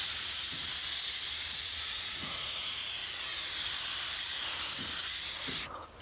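Aerosol can of tire shine spraying onto a car tire in one long, steady hiss that cuts off suddenly about five and a half seconds in.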